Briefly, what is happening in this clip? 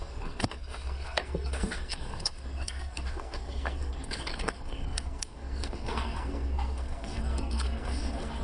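Chopsticks clicking against bowls and dishes, with chewing, many short irregular clicks throughout; a low steady hum underneath.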